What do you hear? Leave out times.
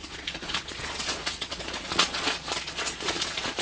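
Handling noise: irregular rustling and crinkling with light clicks and knocks as a plush toy and other things are moved about close to the phone's microphone.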